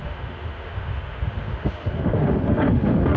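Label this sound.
wind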